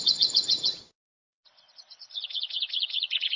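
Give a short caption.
Recorded birdsong: a songbird's rapid chirping trills, coming in several stretches that start and stop abruptly.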